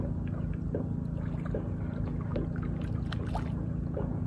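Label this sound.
water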